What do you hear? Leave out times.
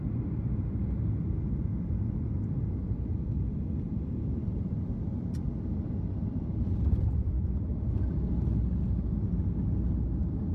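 Steady low rumble of a Boeing 737-800 heard from inside the cabin.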